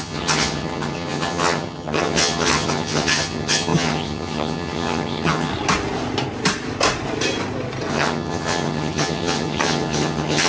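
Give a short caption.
Thin galvanized sheet-metal bucket bodies clanking and rattling as they are handled and set down, with many irregular sharp knocks.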